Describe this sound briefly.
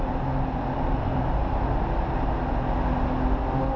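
BMW 135i's turbocharged straight-six through its performance exhaust, heard from inside the cabin while driving through a road tunnel. A steady drone of engine and tyre noise, with the engine note rising in pitch several times.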